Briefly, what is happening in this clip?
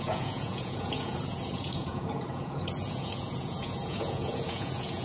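Tap water running steadily into a kitchen sink while hands wash under the stream. The higher part of the hiss briefly drops out a few times.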